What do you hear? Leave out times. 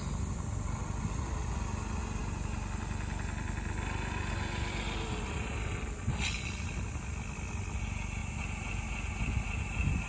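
Tamiya 1/14 scale radio-controlled semi truck driving on asphalt: its electric motor and gearbox whine rises and falls in pitch as it speeds up and slows, over a steady low rumble.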